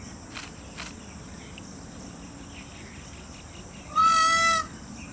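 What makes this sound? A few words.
peacock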